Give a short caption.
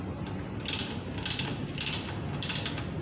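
Hand ratchet wrench clicking on a motorcycle front-shock mounting bolt. A few scattered clicks come first.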